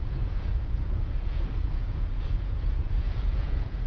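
Freight train cars rolling past: a steady low rumble of steel wheels on the rails.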